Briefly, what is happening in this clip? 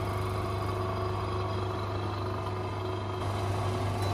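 Electric vacuum pump running with a steady low hum as it evacuates the chamber of an OCA vacuum laminating machine for a phone screen, drawing the vacuum down toward about −77 kPa.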